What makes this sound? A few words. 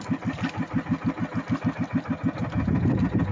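boat engine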